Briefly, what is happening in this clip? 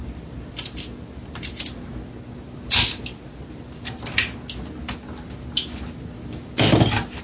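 Irregular clicks, taps and small rattles from hands handling a disassembled battery charger: wiring connectors being worked loose and the circuit board and its parts shifted.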